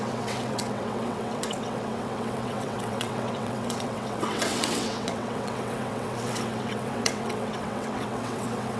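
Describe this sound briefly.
Steel lock pick clicking and scraping against the pins inside a brass Brinks padlock full of spool pins, during single-pin picking under light tension.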